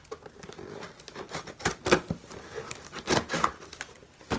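A mailed box and its packaging being handled and opened: scattered rustles, scrapes and sharp clicks, with a few louder ones about two seconds and three and a half seconds in.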